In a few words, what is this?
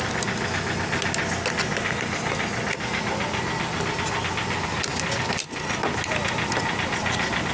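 car engine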